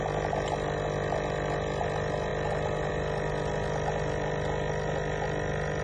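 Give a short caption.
HiBREW 5-in-1 capsule coffee machine's 19-bar pump humming steadily as it brews espresso into a mug.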